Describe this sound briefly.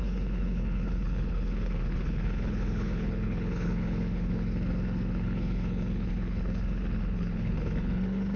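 Motorcycle engine running steadily while riding, its pitch dipping and rising a little as the speed changes.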